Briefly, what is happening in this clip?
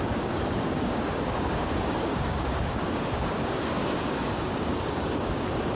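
Surf breaking and washing up a sandy beach: a steady rush of waves, choppy and whitecapped.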